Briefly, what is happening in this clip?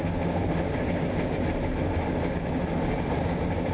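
Steady running rumble of a passenger train, heard from inside the carriage as it travels along the rails.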